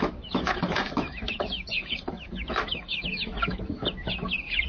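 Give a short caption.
A flock of 51-day-old Silver Laced Wyandotte chickens peeping and chirping without a break, with many sharp taps and clicks mixed in.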